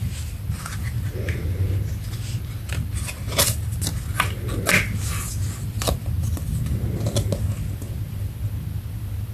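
Card label being worked off a plastic Mjölner mousetrap by hand: faint rustling and crinkling of card with scattered small plastic clicks, and one sharp click about halfway through.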